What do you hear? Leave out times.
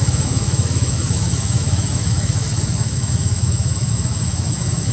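A steady, high-pitched insect drone over a low rumble.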